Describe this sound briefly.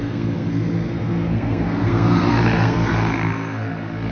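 Racing go-karts' small engines buzzing as they lap a dirt oval.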